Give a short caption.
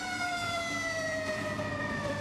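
Fire truck siren wailing.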